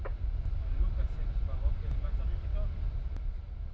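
Steady low rumble of a moving ambulance heard from inside the cab, with faint voices underneath.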